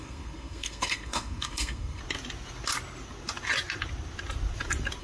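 Sony WM-FX1 cassette Walkman's metal-and-plastic casing being handled and its two halves pressed shut, giving a string of small, irregular clicks and taps, the sharpest about two and a half seconds in.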